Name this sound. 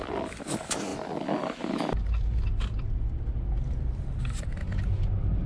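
snowboard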